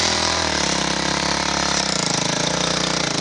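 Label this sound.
cart engine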